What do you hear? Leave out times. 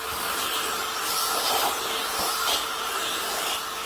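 Filter Queen Majestic canister vacuum running steadily, its round dusting brush drawn over a plastic grill housing to suck up fine dust. A rush of air with a faint steady whine under it.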